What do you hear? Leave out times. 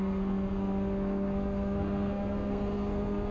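Honda Civic Nouva's engine heard from inside the car at highway speed over road and wind noise.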